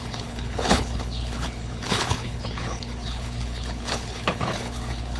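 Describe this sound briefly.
Plastic cling film crinkling and rustling in short irregular bursts as hands fold it around a slab of cookie dough and press it flat, over a faint steady hum.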